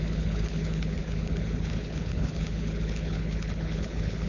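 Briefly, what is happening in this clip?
Stick-welding arc from a low-hydrogen electrode on an uphill pipe weld, crackling and hissing steadily.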